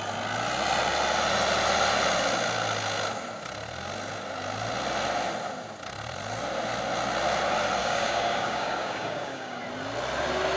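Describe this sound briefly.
Bobcat TL470 telehandler's diesel engine revving up and down in repeated swells as it works the boom and manoeuvres while loading manure.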